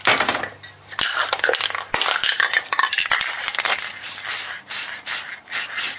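Aerosol spray can of clear coat being handled with clicks and scrapes, then shaken. From about four seconds in, its mixing ball rattles in a steady rhythm of about three strokes a second.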